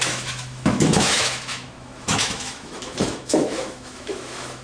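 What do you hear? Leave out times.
Unpacking a roof-rack platform from its cardboard box: packaging rustles and the wrapped parts give several dull knocks as they are shifted and set down.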